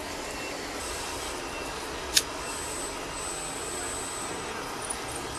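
Radio-controlled scale construction machines running, led by a Komatsu D65-PX model bulldozer working a sand pile: a steady, engine-like rumble, with one sharp click about two seconds in.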